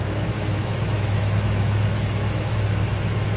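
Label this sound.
hum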